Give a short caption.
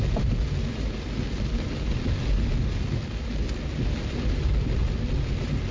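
Heavy rain drumming steadily on a car's roof and windshield, heard from inside the moving car over a low road and engine rumble.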